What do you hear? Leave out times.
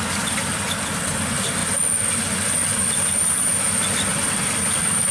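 Maxxi Bimo 102L rice combine harvester running under load while cutting and threshing rice: a steady engine drone with a dense mechanical rattle.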